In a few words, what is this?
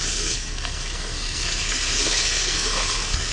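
room tone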